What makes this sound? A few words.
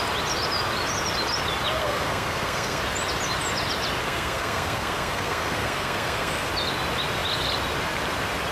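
bird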